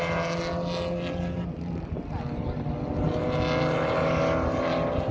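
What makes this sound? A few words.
race car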